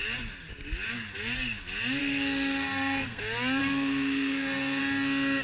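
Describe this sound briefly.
Arctic Cat M8000 Mountain Cat snowmobile's two-stroke twin engine revving up and down in quick throttle blips.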